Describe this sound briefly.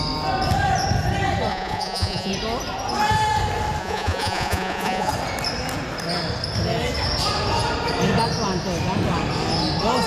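Basketball bouncing and dribbling on a hardwood gym floor during play, with indistinct shouts from players and onlookers, echoing in a large gymnasium.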